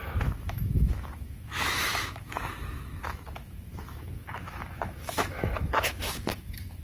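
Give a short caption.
Footsteps of a person walking on a packed dirt forest trail, an uneven run of soft crunches and scuffs.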